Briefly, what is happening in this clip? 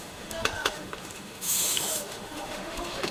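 Deep-frying oil in a wok sizzling.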